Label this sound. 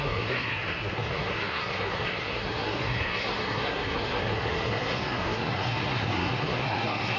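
jet engine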